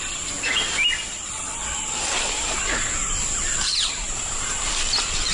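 Rainforest ambience: scattered bird chirps and a few short falling whistled calls over a steady, high insect drone.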